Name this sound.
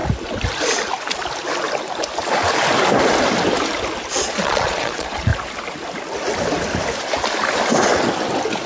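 waves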